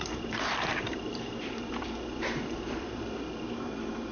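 Wet squishing of a hand rubbing spice marinade into whole tilapia, strongest about half a second to a second in, with another brief squish about two and a half seconds in, over a faint steady hum.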